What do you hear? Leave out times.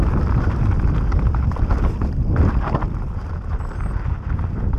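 Mountain bike riding down a rocky, leaf-covered dirt trail: steady wind noise on the microphone, with scattered knocks and rattles as the bike runs over rocks and bumps.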